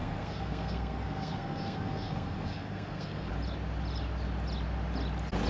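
A small bird chirping over and over, short falling chirps about twice a second, over a steady low rumble.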